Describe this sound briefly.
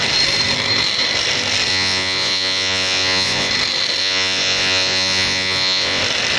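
Handheld high-speed rotary grinder with a carbide burr cutting into a port of an aluminium motorcycle cylinder head (porting, enlarging the port). It is a steady high whine with a grinding rasp that starts abruptly at full speed.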